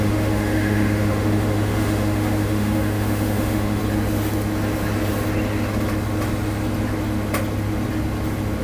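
A steady low hum, like a fan or electrical equipment running in a small room, with a couple of faint clicks late on.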